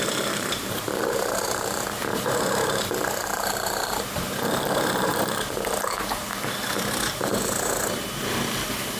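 Persian cat purring, swelling and easing in stretches of a second or two with each breath, with a couple of light clicks in the second half.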